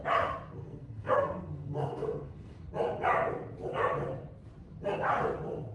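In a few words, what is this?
dog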